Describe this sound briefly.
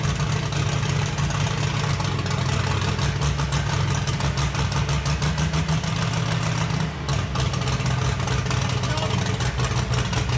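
Turbocharged, methanol-fuelled pulling-tractor engine running steadily at its first fire, its exhaust pulses coming fast and even.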